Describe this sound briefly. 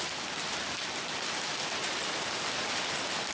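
Heavy rain pouring down steadily.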